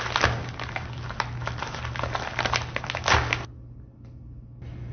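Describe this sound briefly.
Plastic and foil packaging crinkling as a mailer bag is handled and opened.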